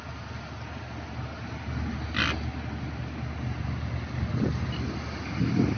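Low, steady drone of a river cruise boat's engine, with wind buffeting the microphone in uneven gusts. A brief high hiss comes about two seconds in.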